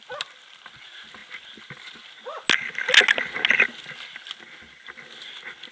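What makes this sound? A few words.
rifle shot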